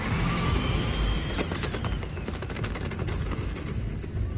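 Two RC drag cars' electric motors whining, rising steeply in pitch as they launch down the strip, then cutting off about one and a half seconds in. A run of faint clicks and rattles follows.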